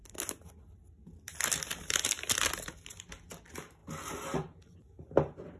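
Plastic shrink wrap on a phone box being slit and torn off, crinkling loudly in a couple of stretches. A single sharp knock comes near the end as the box is handled.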